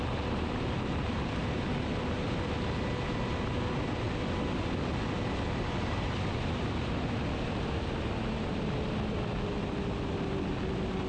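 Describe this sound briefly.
Motorcycle engine at highway cruising speed under heavy wind rush on the microphone.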